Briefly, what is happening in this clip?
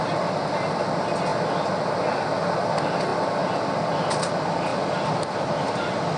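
Hot sugar-glazed bacon sizzling steadily on a foil-lined baking tray.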